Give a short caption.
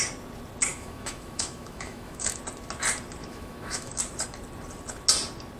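Close-miked eating sounds of king crab meat being eaten from the shell: wet lip smacks, sucking and chewing in short, irregular bursts.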